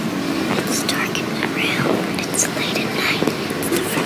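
Young voices whispering the words of a story very softly, at pianissimo.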